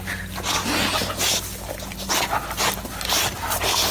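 Great Dane puppy panting and snuffling at close range in short, irregular breaths as it mouths at clothing.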